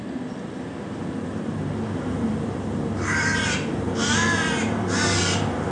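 Crows cawing: three harsh caws about a second apart, starting a little past halfway, over a low steady hum.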